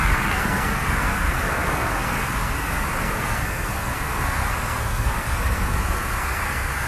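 Steady outdoor background noise: a low, fluctuating rumble with a hiss above it and no distinct events.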